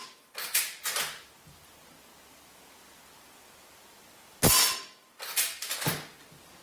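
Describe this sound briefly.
Two shots from a CO2-powered lever-action BB rifle (Umarex Legends Cowboy Rifle), each a sharp crack.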